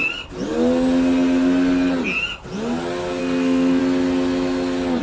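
Lutos electric pressure washer's motor and pump running in bursts of about two seconds, stopping and restarting twice: each run spins up rising in pitch to a steady hum, winds down falling in pitch, and gives a short squeak as it stops. The machine is working again with its pressure restored after its parts were replaced.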